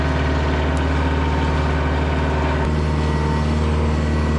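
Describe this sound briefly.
Kioti DK40SE tractor's diesel engine running steadily: a constant low drone that holds its speed throughout.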